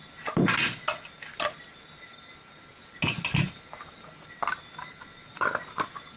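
Hard plastic battery-pack housing parts being handled and fitted together: a series of short clicks and knocks, the loudest cluster about half a second in, then smaller ones every second or so.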